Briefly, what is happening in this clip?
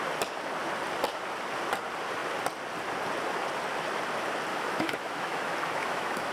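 Stream water rushing steadily, with frequent small sharp clicks over the flow.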